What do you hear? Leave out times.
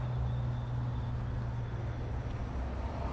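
Road traffic.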